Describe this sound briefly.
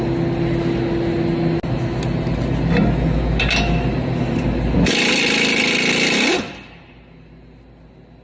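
Hammer blows on the steering knuckle of a 2017 Ram 1500's front suspension during lower ball joint removal.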